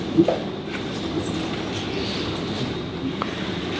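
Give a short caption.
Rustling of jiu-jitsu gis and bodies shifting on the mat as two grapplers struggle through a rear choke attempt.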